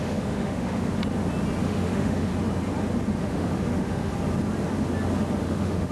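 Steady low engine drone of a sightseeing boat under way, running at a constant pitch and level.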